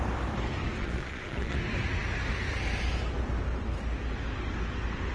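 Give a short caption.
Highway traffic passing close by.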